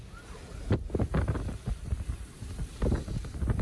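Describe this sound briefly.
Hurricane-force wind gusting against the microphone with driving rain.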